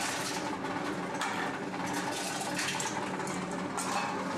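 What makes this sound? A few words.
reverse vending machine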